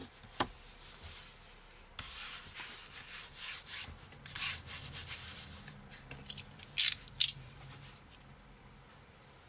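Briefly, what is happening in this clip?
Hands rubbing and pressing a carbon-fibre vinyl skin onto a MacBook palm rest, in short intermittent brushing strokes. There are a few sharp clicks.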